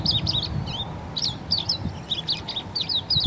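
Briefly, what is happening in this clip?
A songbird singing: a continuous, rapid run of short high chirps and whistles.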